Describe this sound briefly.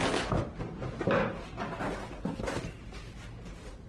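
Plastic shrink wrap crackling and tearing as it is stripped off a cardboard box, with knocks and scrapes of the box being handled and opened on a wooden table.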